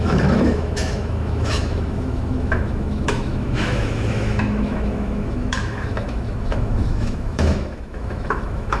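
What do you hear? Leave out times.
Irregular small metallic clicks, ticks and scrapes of a pick tool prying a snap ring out of the aluminium case of a Toyota A340 automatic transmission, the ring catching as it comes.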